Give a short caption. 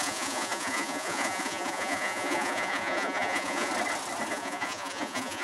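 Wooden threshing machine running steadily as sheaves of corn are fed into its drum: a continuous mechanical rattle and whir with a thin steady tone above it.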